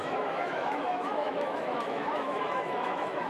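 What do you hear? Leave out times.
Steady hubbub of many overlapping voices: a large audience chattering, with no single voice standing out.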